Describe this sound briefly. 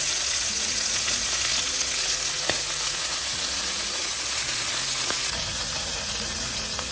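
Chicken thighs sizzling in hot oil in a cast iron skillet, searing skin side down.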